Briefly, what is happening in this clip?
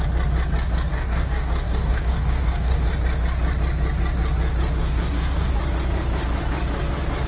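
Perkins T6.354 six-cylinder marine turbodiesel running steadily on its first test run after a complete overhaul, with cooling water splashing out of the wet exhaust elbow.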